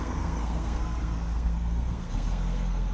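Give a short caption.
Engine and exhaust of an early-1960s Chevrolet Impala pulling away at low speed.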